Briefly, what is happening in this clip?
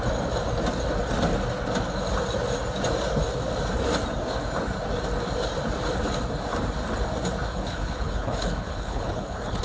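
CTA Green Line elevated train running on the steel 'L' structure: a steady rumble with frequent clicks of the wheels over the rail joints.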